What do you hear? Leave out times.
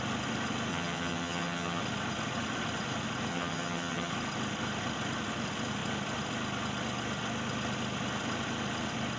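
Bored-and-stroked Suzuki G10 one-litre three-cylinder engine with a high-lift camshaft, idling steadily with the lope of its cam.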